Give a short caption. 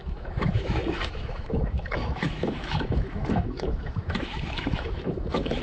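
Wind buffeting the microphone on a fishing kayak at sea, with water lapping and frequent short knocks and clicks against the hull and gear.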